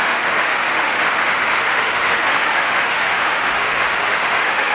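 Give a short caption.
Audience applauding after an orchestral concert performance.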